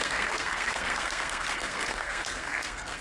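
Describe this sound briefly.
Audience applauding.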